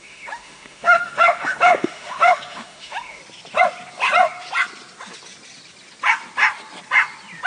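Small dog, a Bichon, barking in quick high yaps. The barks come in three runs, each of several barks a few tenths of a second apart, with short pauses between the runs.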